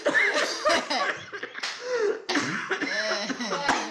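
Coughing and laughter mixed with wordless voices.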